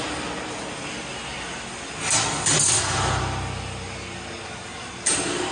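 Sharp metal clanks from the stainless steel hinged cover of a Leland 200 lb double-action mixer being handled, one at the start, a quick cluster about two and a half seconds in and one near the end. A low mechanical hum from the mixer's drive runs underneath, swelling after the cluster and then fading.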